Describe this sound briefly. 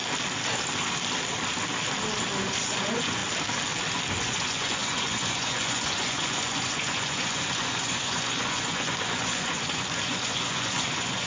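Diced potatoes sizzling in a pot of sauce.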